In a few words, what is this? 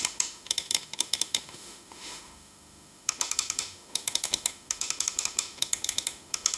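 computer mouse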